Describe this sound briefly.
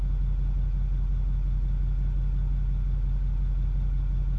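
The 6.4-litre Power Stroke V8 diesel of a 2008 Ford F-350 idling with a steady low drone.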